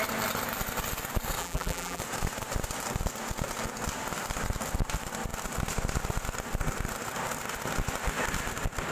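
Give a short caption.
Flash butt welder humming steadily, with a few clicks.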